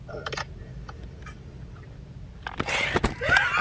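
Two men burst into loud laughter and whooping about two and a half seconds in, over the low steady hum of a car cabin.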